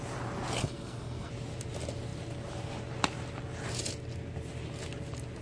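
Soft rustling of a fabric dust bag as a quilted lambskin handbag is slid out of it, with one sharp tick about three seconds in, over a faint steady hum.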